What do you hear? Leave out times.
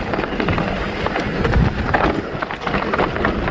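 Electric mountain bike rattling down a rocky, cobbled trail: tyres crunching over stones and a constant clatter of knocks from the bike. A low rumble of wind on the microphone runs under it.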